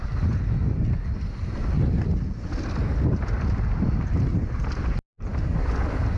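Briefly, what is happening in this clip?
Wind rushing over a helmet-mounted GoPro's microphone at speed, mixed with the rattle and tyre noise of a downhill mountain bike on a dirt trail.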